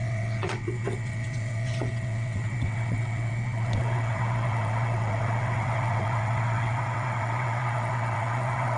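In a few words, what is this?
hot air station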